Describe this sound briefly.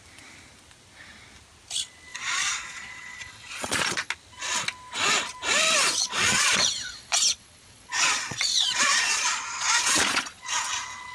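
Electric motor and gears of a scale RC crawler truck whining in short throttle bursts, the pitch rising and falling.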